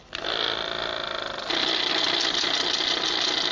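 A small electric motor runs with a steady whir, starting about half a second in and getting louder about halfway through: a powered sifter sieving icing sugar.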